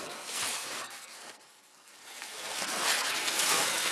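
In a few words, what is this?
ocean waves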